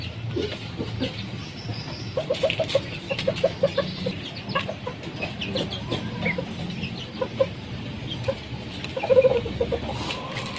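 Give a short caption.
Kate bantam chickens clucking.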